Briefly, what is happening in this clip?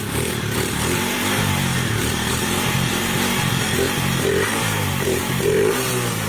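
Motorcycle engine running and being revved up and down over and over, the pitch rising and falling again and again.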